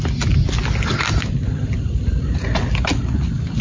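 Handling of a carbon-fibre motorcycle helmet as it is carried and set down on pavement: a few faint scattered clicks and taps over a low steady rumble.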